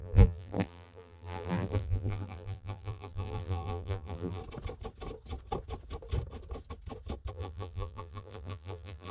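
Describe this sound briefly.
Close-up handling noise of work under a kitchen sink: a steady run of small scrapes, taps and rattles as a gloved hand works on the faucet's supply-line connections, with a few louder knocks.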